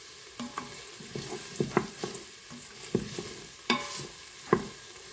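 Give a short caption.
Rice with peas and diced ham toasting in hot oil in an electric pressure cooker's stainless steel inner pot on sauté: a steady sizzle, with irregular knocks and scrapes from a wooden spoon stirring against the pot. This is the toasting of the risotto rice before the wine goes in.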